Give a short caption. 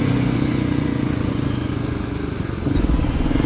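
Motorcycle engine running steadily under the rider while cruising in traffic, with road and wind noise, heard from the bike's own camera.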